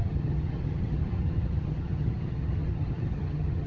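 Steady low rumble of cabin noise inside an Airbus A321 airliner as it is pushed back from the gate.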